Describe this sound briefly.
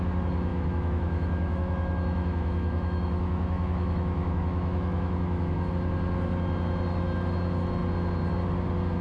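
Ventrac 4500Z compact tractor running steadily under load while mowing tall grass with a 72-inch finish mower deck, heard from inside the enclosed cab.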